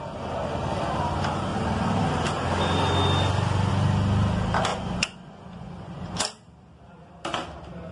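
A few sharp metallic clicks and taps from hand tools on a motorcycle's centre-stand fittings, over a steady low rumble that drops away about five seconds in.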